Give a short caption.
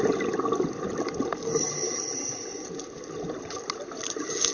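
Underwater sound of a scuba dive.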